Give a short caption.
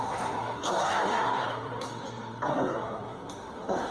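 Overhead hoist lifting a tractor operator station on chains.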